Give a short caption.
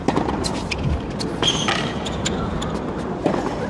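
A long tennis rally on a hard court.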